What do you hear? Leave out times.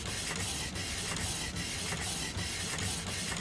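Canon PIXMA MX922 inkjet printer printing onto a PVC card fed through its card tray.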